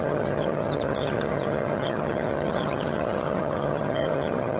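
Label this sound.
jet engine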